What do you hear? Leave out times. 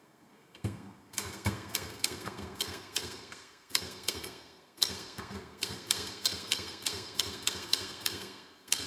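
A 1960s Optima M12 manual type-bar typewriter being typed on.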